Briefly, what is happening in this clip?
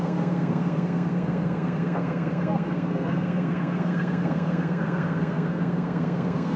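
British Airways Boeing 787-8's Rolls-Royce Trent 1000 engines running at taxi power as the airliner rolls along the taxiway, a steady hum and rush.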